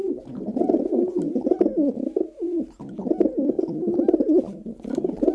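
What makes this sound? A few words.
cat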